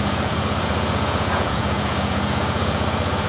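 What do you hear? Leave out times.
EZ Boardwalk 40 bandsaw mill's gasoline engine running steadily without cutting.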